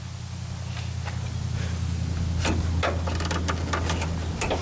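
The Ford F-350's 5.4 L Triton V8 idling as a low steady hum that grows louder. Over the second half comes a run of sharp clicks and knocks as the hood is unlatched and lifted, the loudest about three seconds in.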